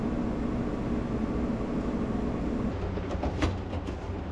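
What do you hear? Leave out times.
Commercial front-load washer in its spin cycle, running with a steady hum.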